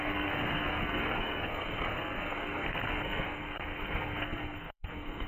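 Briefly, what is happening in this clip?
Shortwave radio static from a single-sideband (USB) receiver tuned to 6887 kHz.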